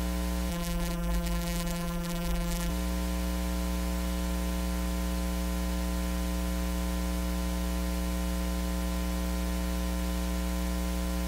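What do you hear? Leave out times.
Steady electrical mains hum with a bed of hiss from a recording whose microphone was switched off, so the hammering goes unheard.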